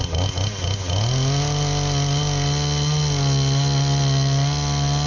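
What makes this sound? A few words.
chainsaw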